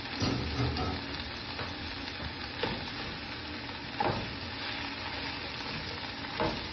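Chard leaves sizzling in olive oil in a skillet as they wilt, with a slotted spatula stirring them and knocking against the pan several times.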